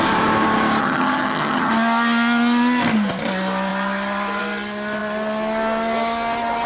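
1979 Renault RS10 Formula 1 car's 1.5-litre twin-turbo Gordini-Renault V6 driving past under power. Its pitch climbs slightly, then drops sharply about three seconds in as the car passes. It then holds a steady, slightly quieter note as the car pulls away.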